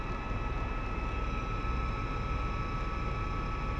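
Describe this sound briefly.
Tour helicopter in flight, heard from inside the cabin: a steady whine of several high tones over a dense low rumble from the engine and rotor.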